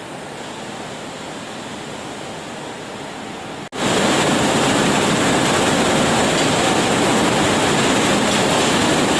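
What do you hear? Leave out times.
Steady rushing noise of tea-processing machinery running.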